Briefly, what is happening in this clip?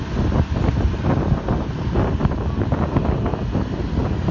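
Heavy wind buffeting on the microphone of a moving motorcycle, a loud uneven low rumble mixed with engine and road noise.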